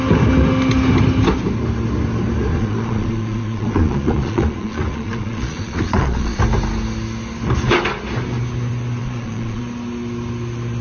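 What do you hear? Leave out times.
Mack LR garbage truck's engine idling.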